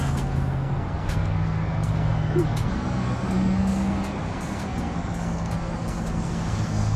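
Steady rumble of road traffic on the highway bridge overhead, with the low hum of engines and tyres shifting in pitch as vehicles pass. A few faint clicks sound over it.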